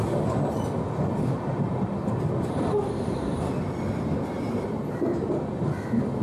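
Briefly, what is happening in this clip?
LHB passenger coaches rolling slowly through a rail yard, wheels clicking over rail joints and points with some flange squeal.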